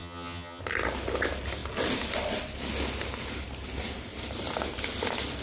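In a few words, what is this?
plastic bag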